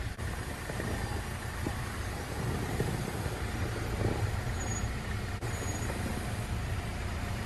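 Jeep Wrangler Rubicon engine running at low, steady revs as it crawls down a steep dirt slope, with a few faint crackles from the tyres rolling over soil.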